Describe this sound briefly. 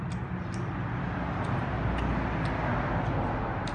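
A motor vehicle passing by.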